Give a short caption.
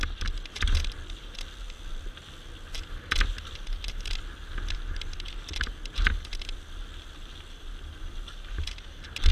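Downhill mountain bike ridden fast over a dirt trail: a steady rush of tyres and air with frame and chain rattling, broken by hard thumps as it lands off drops.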